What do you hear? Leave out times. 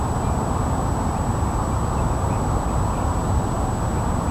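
Steady low outdoor background rumble, like distant traffic or light wind on the microphone, with a faint constant high-pitched whine over it. No pecking taps are heard.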